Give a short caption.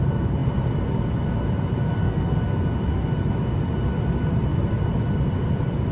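Jet airliner cabin noise while descending to land: a steady low rumble of engines and airflow, with a thin steady whine above it.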